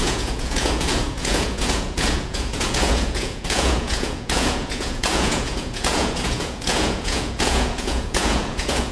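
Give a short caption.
Boxing gloves punching padded strike pads on a metal frame, two people hitting at once: a rapid, unbroken flurry of thuds for an all-out timed interval.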